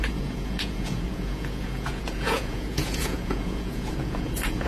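Cardstock and paper being handled and pressed into place: a few faint light clicks and taps, with two short papery rustles around the middle.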